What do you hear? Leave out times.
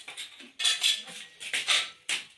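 Brass sword-hilt fittings clinking and clattering against each other as they are handled and fitted together, in irregular sharp metallic knocks, a few of them louder.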